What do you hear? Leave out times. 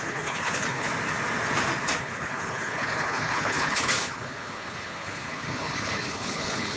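Track laying machine working on high-speed rail track: a steady noisy machinery din with frequent sharp knocks.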